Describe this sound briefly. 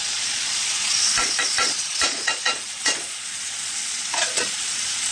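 Boneless chicken and vegetables sizzling steadily in a steel pot on the stove. Sharp metallic clinks sound against the pot as a plate of ground spices is tipped in.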